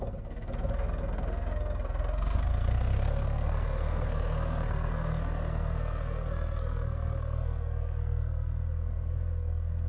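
Torpedo tractor's diesel engine running steadily under load as it pulls a three-metre field roller over tilled soil. The engine note grows a little fuller about three seconds in, then holds steady.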